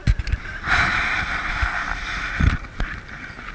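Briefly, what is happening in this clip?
Handling noise on a dog-mounted GoPro HERO3: rustling, rubbing and knocking as the camera jostles against fur, strap and leash while the dog moves about.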